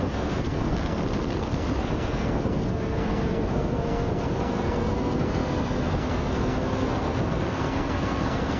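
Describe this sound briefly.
Kawasaki Ninja ZX-10R inline-four engine heard under heavy wind rush on the microphone at highway speed.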